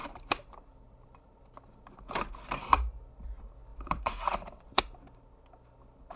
Sound effects > Objects / House appliances
A Kodak M4 Instamatic movie camera cover with latch button sliding.